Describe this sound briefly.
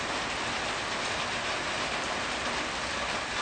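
Steady rain falling on a corrugated tin roof, with water streaming off the roof's edge.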